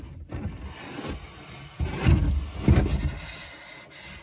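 Polystyrene foam incubator lid rubbing and scraping as it is shifted, with two soft knocks about two and three seconds in.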